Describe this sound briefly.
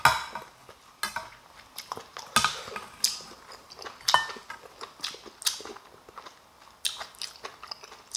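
Close-miked eating: chewing and biting food, with frequent sharp clicks of chopsticks and a spoon against bowls and dishes.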